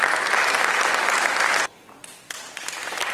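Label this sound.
applause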